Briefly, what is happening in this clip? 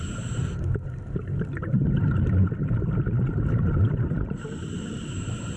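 Scuba regulator breathing underwater, heard at the diver's own mouth.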